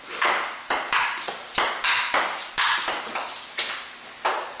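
Table tennis rally: the ping-pong ball clicks sharply off the paddles and the table, about a dozen hits at two to three a second, stopping shortly before the end.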